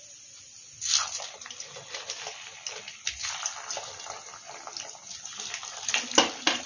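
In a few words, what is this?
deep frying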